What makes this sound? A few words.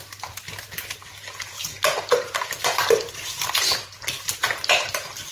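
hand mixing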